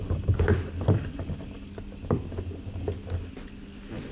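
Torx screwdriver turning a screw out of a car door's plastic trim panel, with rubbing handling noise and a few sharp plastic clicks.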